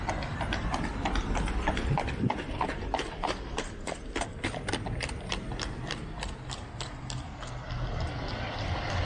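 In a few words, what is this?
horse hooves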